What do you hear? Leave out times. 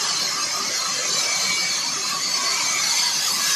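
Large vertical band saw running and ripping a bark-covered log lengthwise, a steady high whine and hiss of the blade in the wood.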